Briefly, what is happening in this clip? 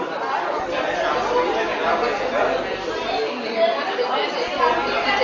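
A man talking continuously, with chatter from other people in the background.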